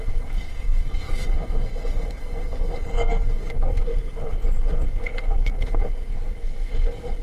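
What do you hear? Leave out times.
Enduro motorcycle on a forest trail, heard through a wind-buffeted rider's camera: a steady low wind rumble over the bike running, with scattered knocks and clatter from the rough ground.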